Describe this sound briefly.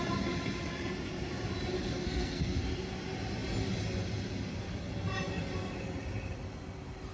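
A metronom double-deck regional train passing close on the near track.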